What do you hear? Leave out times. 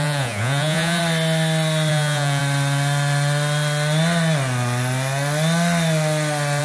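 Chainsaw engine running at high speed as it cuts into the base of a dead tree. Its pitch keeps wavering up and down as the chain bites and frees in the cut.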